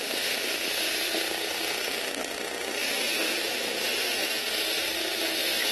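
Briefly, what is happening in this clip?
Tamiya Universal Gearbox motor and Lego Technic gear train running steadily with a whirring, ratcheting sound as the eight-legged Lego robot's legs walk, with an occasional sharp click.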